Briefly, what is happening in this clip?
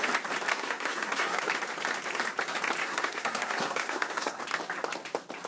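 A small group of people applauding.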